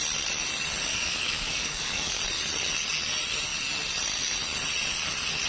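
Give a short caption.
A steady hum with hiss.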